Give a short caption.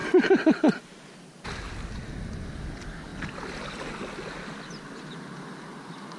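A kayak being paddled: water swishing and lapping around the paddle and hull.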